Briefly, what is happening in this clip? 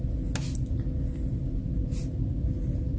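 Dark umber coloured pencil scratching faintly on a colouring-book page as it shades, with a few light ticks, over a steady low hum.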